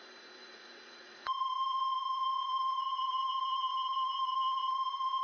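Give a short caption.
NOAA Weather Radio emergency alert.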